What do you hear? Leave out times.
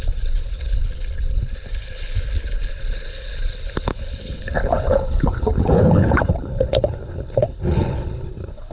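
Muffled underwater water noise: a low steady rumble with several louder rushing surges as a hand sweeps water across the sandy seabed. A faint steady high tone runs underneath.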